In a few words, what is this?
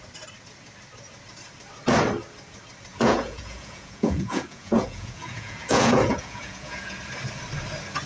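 dump truck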